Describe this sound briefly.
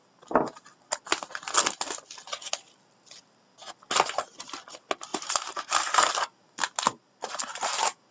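Cardboard trading-card hobby box and its packaging being torn open and the card packs pulled out: a string of short scratchy, crinkling bursts.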